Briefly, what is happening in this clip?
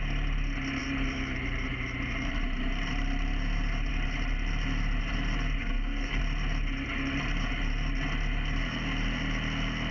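KTM 990 Adventure R's V-twin engine running steadily under way, its pitch stepping up and down as the throttle and gears change.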